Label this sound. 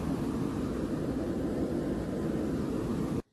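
balloon burner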